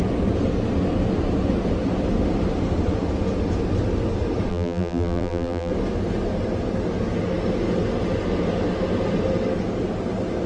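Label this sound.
car wash dryer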